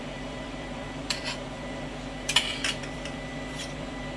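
A handful of light clinks of utensils and food being set into a ceramic soup plate as vegetables are placed in it, over a steady low hum.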